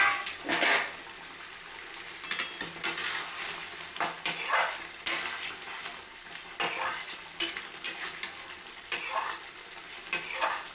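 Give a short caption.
A metal spatula scraping and knocking against a metal kadai, stirring a thick bubbling poppy-seed gravy with pieces of fish in it. The strokes come irregularly.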